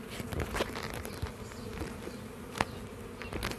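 A swarm of honeybees buzzing in a steady hum around an opened electrical meter box. Scattered rustles and knocks sound close to the microphone, the sharpest about three seconds in.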